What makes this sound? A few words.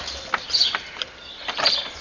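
bird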